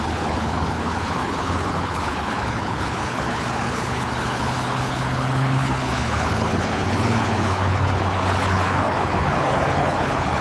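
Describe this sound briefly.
Road traffic at a signalled intersection: car engines running and vehicles moving off and passing.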